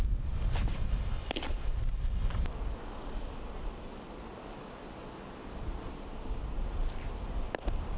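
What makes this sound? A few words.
wind, catcher's mitt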